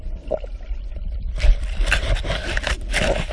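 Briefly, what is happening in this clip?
Underwater sound picked up by a camera in its housing.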